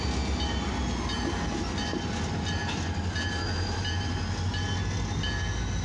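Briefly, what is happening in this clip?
A diesel-hauled freight train rolls slowly through a grade crossing.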